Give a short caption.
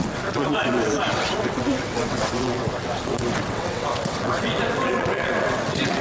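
Players' voices calling on the pitch, with a few sharp thuds of a football being kicked.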